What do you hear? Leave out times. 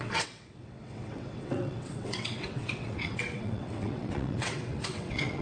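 Steel tools and engine parts clinking and tapping as the fuel injectors are worked loose and lifted out of a Cummins 24-valve common-rail cylinder head: many separate clicks and clanks at an uneven pace, with short pauses.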